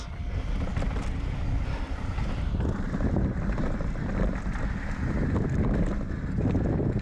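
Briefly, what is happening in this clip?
Mountain bike descending a rocky dirt trail at speed: steady wind rush on the camera microphone over tyre noise, with frequent rattles and knocks as the bike runs over rocks.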